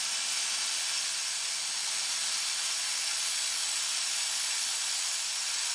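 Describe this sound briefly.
Electric hand drill running steadily with a whine, spinning a Scotch-Brite abrasive pad against a metal padlock.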